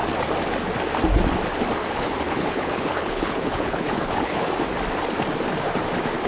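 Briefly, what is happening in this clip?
Small forest stream running over rocks and a short cascade: a steady, even rush of water.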